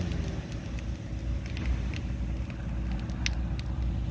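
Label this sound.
vehicle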